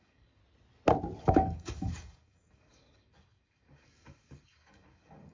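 Dry, fallen wood cracking and splintering: a sudden loud break with several sharp snaps over about a second, followed by a few light knocks.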